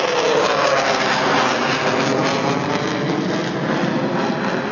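Jet aircraft passing over with a loud, steady rushing noise.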